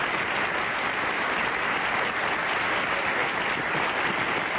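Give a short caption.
Studio audience applauding, steady and unbroken.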